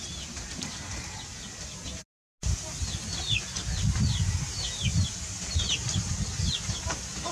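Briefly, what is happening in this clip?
Chickens peeping in a yard: a run of short high chirps, each falling in pitch, over a low rumbling background.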